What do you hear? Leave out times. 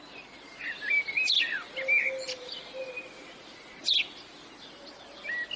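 Birds chirping and twittering outdoors.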